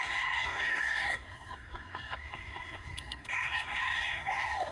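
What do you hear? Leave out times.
Gamefowl roosters crowing, about five long crows one after another with other birds clucking underneath.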